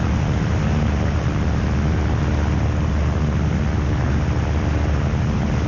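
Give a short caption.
Piper Super Cub floatplane's air-cooled flat-four engine and propeller droning steadily in cruise, with heavy wind rush buffeting the microphone.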